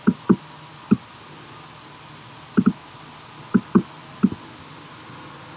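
Computer pointer clicks, about eight short clicks, several in quick pairs like double-clicks selecting words.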